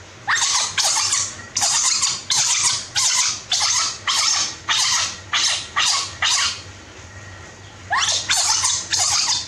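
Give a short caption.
Newborn macaque crying.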